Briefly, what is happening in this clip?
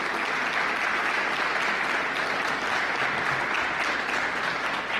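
Audience applauding, many hands clapping steadily.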